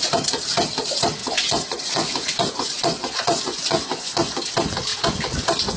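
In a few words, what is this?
water pump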